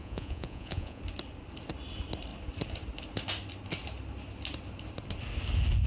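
Scattered plastic clicks and taps from handling a Bajaj Pygmy mini personal fan, then about five and a half seconds in its small motor starts with a steady whir and a low rush of air.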